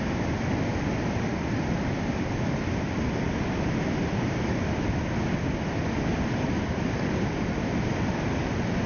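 Water pouring over a weir and churning below it: a loud, steady rush of white water.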